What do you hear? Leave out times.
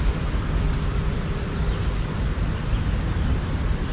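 Steady wind rumble on the microphone over outdoor background noise.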